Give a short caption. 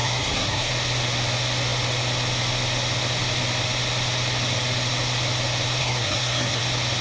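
Propeller airplane's engine droning steadily in cruise flight: a strong, even low hum with a rush of air over it, heard from outside the cabin on the wing.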